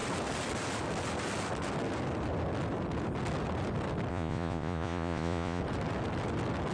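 Wind rushing and buffeting over the microphone of a phone on a moving motorcycle, steady and loud, with the motorcycle's engine running underneath.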